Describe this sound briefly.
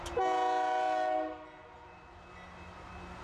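Union Pacific freight locomotive sounding its multi-note air horn for the grade crossing: five blasts.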